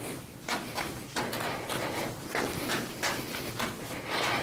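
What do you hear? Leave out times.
Three juggling balls being juggled by hand.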